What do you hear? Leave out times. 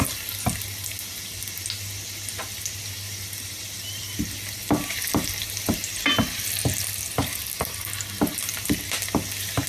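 Sliced garlic sizzling and crackling in hot olive oil in a stainless steel frying pan, with a wooden spoon stirring and scraping against the pan.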